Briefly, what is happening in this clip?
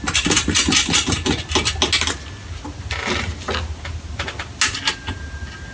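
Small loose metal hardware (bolts, nuts and washers) clicking and clinking as it is picked out of a pile and handled while swivel casters are fitted to a sheet-metal cart base.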